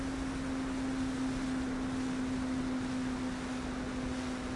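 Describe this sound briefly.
Parkzone P-51D Mustang's brushless electric motor and propeller running in flight, a steady hum whose pitch rises and falls slightly a few times. Heard from on board the plane, with air rushing over the microphone.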